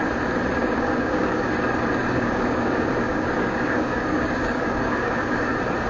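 Steady background hum and hiss of the recording, unchanging throughout, with no distinct events.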